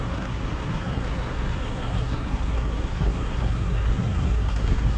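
Car engine running, a steady low rumble.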